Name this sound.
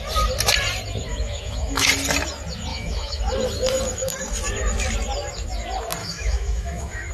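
handling noise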